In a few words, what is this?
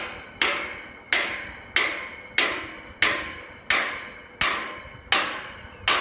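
hammer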